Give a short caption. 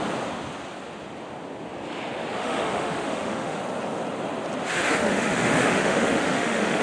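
Sea surf breaking and washing up the beach, swelling and falling back in waves.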